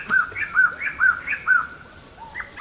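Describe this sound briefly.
Birds chirping in quick repeated phrases of short notes, going on and off throughout.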